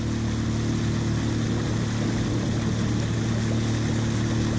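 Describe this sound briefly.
Small outboard motor running steadily as a Gheenoe skiff cruises down a canal.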